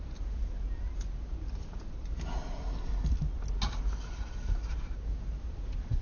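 Hands handling a car-stereo unit and its wiring connectors: scattered plastic clicks and rattles, the sharpest about three and a half seconds in, over a steady low rumble.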